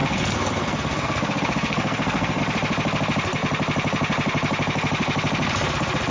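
Small single-cylinder four-stroke go-kart engine running steadily just after being pull-started, with a fast, even beat of exhaust pulses from its small muffler.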